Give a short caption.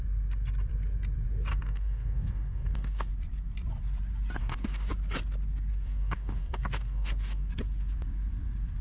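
Black steel gas pipe fittings being handled and threaded together by hand.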